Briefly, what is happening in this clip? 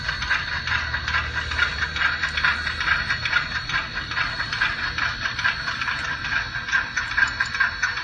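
Model train of short tank cars rolling along the track, its wheels rattling and clicking steadily over the rails over a low motor hum.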